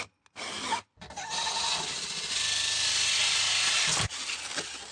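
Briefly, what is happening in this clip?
DeWalt cordless drill driving a 2-inch hole saw through the motorhome's sidewall.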